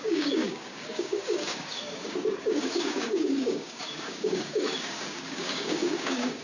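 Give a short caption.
Domestic pigeons cooing, several calls overlapping one after another.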